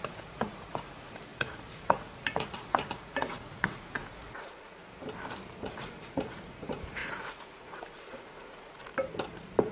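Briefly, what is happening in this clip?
A wooden spatula stirs mango and sugar in an enamel saucepan, knocking and scraping against the pan's sides and bottom in quick, irregular clicks.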